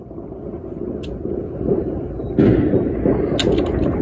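A firework goes off with one sharp, loud bang about two and a half seconds in, over a low rumble that builds slowly. A few short crackles follow near the end.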